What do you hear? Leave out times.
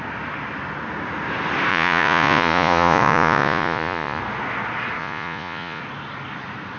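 A car passing by.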